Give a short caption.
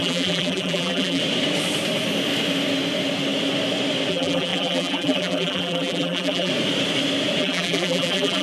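Freight train of autorack cars rolling steadily past, a continuous wheel-on-rail noise heard through a trackside webcam's microphone.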